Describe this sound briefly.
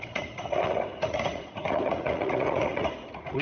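Beyblade Burst tops spinning and clashing in a clear plastic stadium.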